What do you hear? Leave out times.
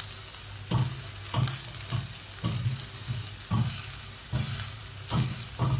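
Meat skewers sizzling on an electric grill, with many irregular clicks and taps as the wooden skewers are turned and knocked against the wire rack.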